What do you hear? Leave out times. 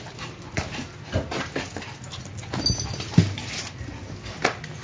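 Shih tzu whimpering in fear of a cologne spray bottle held at it, among scattered short clicks and sharp sounds.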